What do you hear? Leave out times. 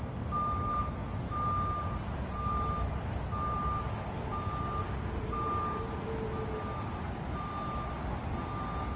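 Peterbilt 520 front-loader garbage truck backing up.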